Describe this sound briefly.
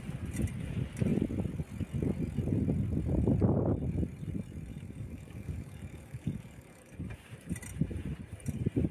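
Wind rumbling on the microphone, swelling and fading unevenly, with road noise and faint ticking and rattling while moving along a street.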